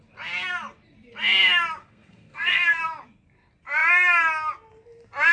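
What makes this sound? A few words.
cat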